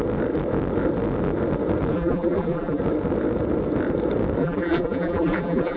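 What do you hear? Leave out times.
Steady rush of wind buffeting an action camera's microphone on a road bike riding at about 35 km/h, mixed with tyre noise on the road.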